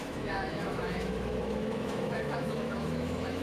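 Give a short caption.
Diesel bus heard from inside the passenger cabin while it drives: the 1990 Gillig Phantom's Cummins L-10 engine and Voith D863.3 automatic transmission running under load, with a low steady rumble.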